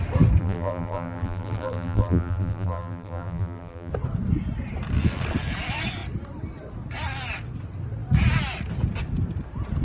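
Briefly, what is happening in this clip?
A bicycle ridden in wheelies on asphalt, with dull thumps as the wheels come down.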